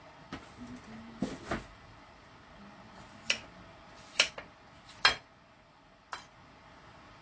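Kitchen knife striking a plate while slicing watermelon: about seven sharp clinks at irregular intervals, the loudest a little after four and five seconds in.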